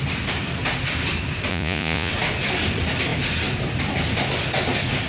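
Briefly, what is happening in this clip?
Passenger train coach running at speed, heard from inside: a steady rumble and rattle of the carriage with frequent clicks and knocks from the wheels and running gear.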